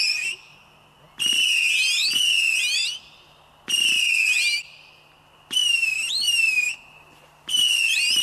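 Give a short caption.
Lesli "Worms" 100-shot, 8 mm fireworks cake firing.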